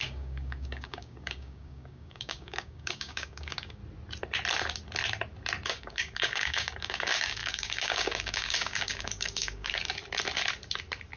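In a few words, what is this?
plastic wrapper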